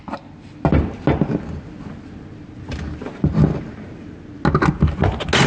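Sharp metallic clicks and knocks of steel locking pliers and a plastic RC part against a wooden workbench as a heated, Loctited steering post is unscrewed, with a louder clatter near the end.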